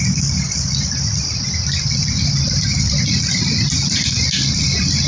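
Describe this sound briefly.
Heavy rain falling steadily onto a waterlogged courtyard, an even hiss dotted with many small drop splatters.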